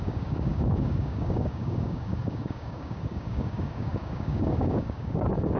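Wind buffeting a tablet's built-in microphone in uneven gusts, a low rushing noise that is strongest about half a second in and again near the end.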